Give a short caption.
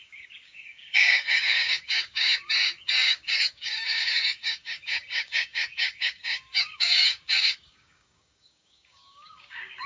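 Wild junglefowl calling.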